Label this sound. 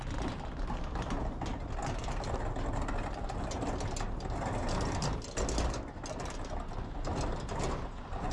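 garbage truck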